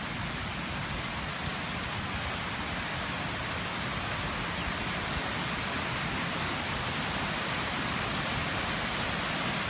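Mountain creek cascading over rocks: a steady, even rush of water.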